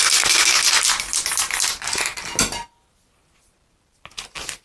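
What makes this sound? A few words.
spray can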